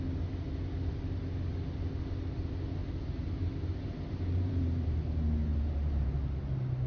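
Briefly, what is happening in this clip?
Lamborghini Countach V12 engine idling with a deep, steady exhaust rumble.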